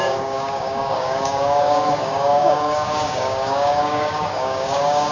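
A motor engine running steadily, its hum wavering slightly in pitch.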